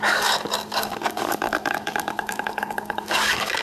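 Plastic sushi-roll maker handled on a countertop: a fast run of small plastic clicks and rattles, then a louder scrape near the end as the plastic sheet is worked around the mould.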